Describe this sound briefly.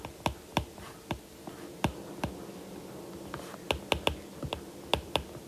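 Stylus tapping and clicking against a tablet's glass screen during handwriting.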